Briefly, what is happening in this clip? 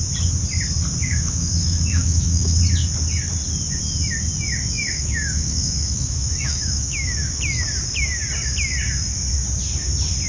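Outdoor insect and bird chorus: a steady high insect trill, with many birds giving short falling chirps over it, and a low rumble underneath.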